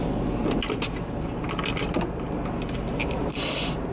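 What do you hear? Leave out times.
Car engine running steadily, heard from inside the cabin, with scattered small clicks and knocks from handling things.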